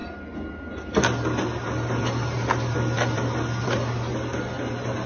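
Automatic self-cleaning cat litter box starting up: a sharp click about a second in, then its drive motor running with a steady low hum and a few scattered clicks.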